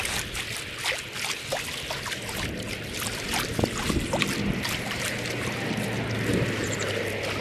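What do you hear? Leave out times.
Small waves lapping and splashing at the edge of a lake against a shallow, leaf-strewn shore, a steady wash broken by many short splashes and ticks, with a low rumble under it.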